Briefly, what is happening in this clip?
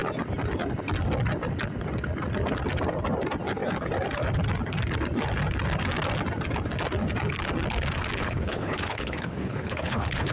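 Wind rumbling steadily on the microphone, over street and traffic noise.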